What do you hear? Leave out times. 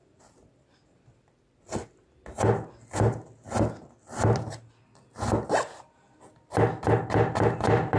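Stainless steel cleaver chopping onion on a plastic cutting board.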